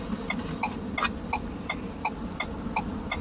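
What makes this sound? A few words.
turn signal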